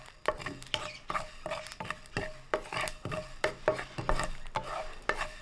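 Wooden spatula stirring mustard and fenugreek seeds as they dry-roast in a hot pan with the flame off, with rapid sharp clicks throughout from the seeds popping in the pan's heat.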